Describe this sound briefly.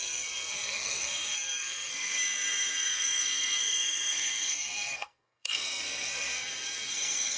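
Milwaukee M18 variable-speed angle grinder driving a pipe-polishing belt attachment, its sanding belt running around a round steel tube with a steady high whine.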